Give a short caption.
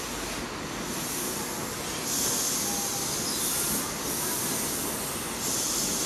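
InterCity 125 high-speed train pulling out.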